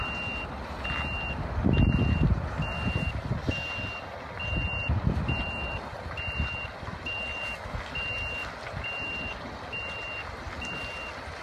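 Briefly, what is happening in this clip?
MAN 8x4 ballast tractor's diesel engine pulling a heavily loaded heavy-haul combination away.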